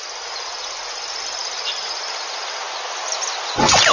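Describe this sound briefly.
Forest insect ambience: a steady hiss of insects that grows louder, with bursts of quick, high cricket-like chirps.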